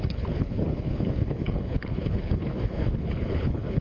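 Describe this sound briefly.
Wind buffeting the microphone over a steady rumble of mountain-bike tyres rolling on a gravel dirt track, with frequent small rattles and knocks from the bike going over the rough surface.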